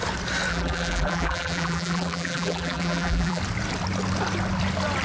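A steady low mechanical hum from the boat, under a wash of wind and water noise, with a few faint ticks.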